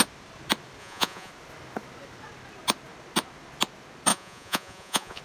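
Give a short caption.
Loud, steady metal machinery noise, with the rumble and grind of a rebar bending machine at work.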